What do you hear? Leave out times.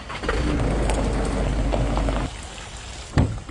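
A string of sharp clicks and knocks from car-valeting work on a pickup.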